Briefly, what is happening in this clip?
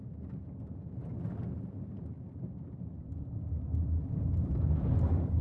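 Car engine and road noise heard from inside the cabin while driving: a steady low rumble with small rattles and clicks.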